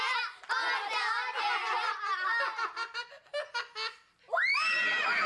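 Children laughing loudly together, breaking into short rapid ha-ha pulses past the middle. After a brief lull near the end, a louder laugh or shout cuts in, sweeping up in pitch.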